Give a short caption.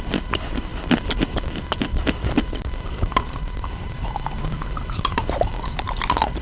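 Close-up biting, crunching and chewing of a dry lump of chalk, picked up by a lavalier microphone held at the lips.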